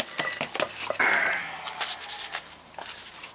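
Scattered dry clicks and knocks, with a short rustling scrape about a second in, as sticks and debris on a barn floor are shifted.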